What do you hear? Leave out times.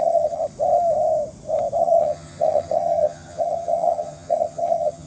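Spotted doves cooing in a rapid run of low, repeated notes, the cooing of spotted doves at a trapping site.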